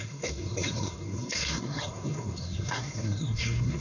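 A spatula stirring squid adobo in a metal wok, with scattered, irregular light clicks and taps against the pan.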